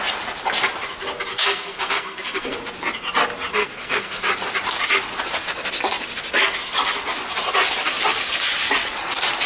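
Working search dog breathing hard in quick, irregular panting and sniffing breaths as it searches nose-first around a truck wheel. A single sharp click comes about a second in.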